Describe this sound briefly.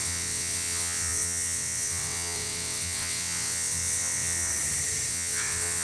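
Steady outdoor ambience: a high, even hiss with a low rumble coming and going and a few faint ticks.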